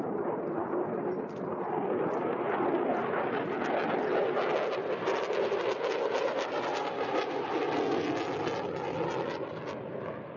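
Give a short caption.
Military jet aircraft flying past.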